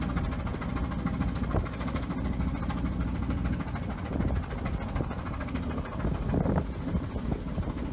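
A fishing vessel's engine running with a steady low rumble and a fast, even pulse, heard from the open upper deck.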